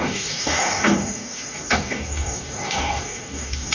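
Ribs and chicken sizzling on an open propane gas grill: a steady high sizzle with about six sharp pops spread through it.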